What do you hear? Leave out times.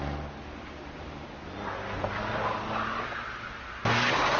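A Fiat 125p's four-cylinder engine revving hard, its pitch rising and falling, as the car drifts sideways on a loose dirt road, with the tyres skidding and scrabbling through the gravel. It comes in several separate passes, the loudness jumping suddenly between them.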